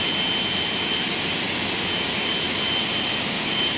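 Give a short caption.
Ship's engine room with its large marine diesel engines running: a loud, unbroken din with a thin steady high tone above it.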